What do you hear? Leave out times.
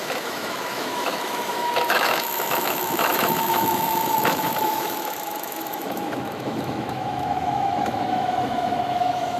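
Keihan electric train running on an elevated line: a steady rumble of wheels and running gear.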